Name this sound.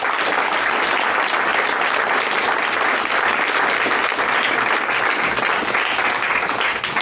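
applause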